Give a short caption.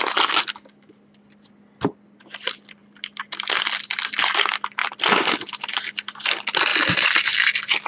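Foil wrappers of Panini Chronicles football card packs crinkling and being torn open by hand, in long bursts with short pauses between packs.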